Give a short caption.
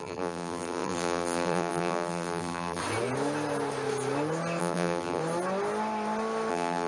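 Toyota AE86's engine heard from inside the cabin.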